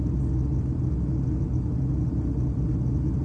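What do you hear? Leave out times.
Steady low rumble inside the cabin of a Boeing 757-232, from its Pratt & Whitney PW2037 engines and the airflow, with a constant low drone and no change in pitch.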